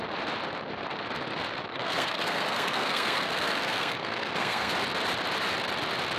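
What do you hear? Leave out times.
Strong wind blowing across a handheld microphone.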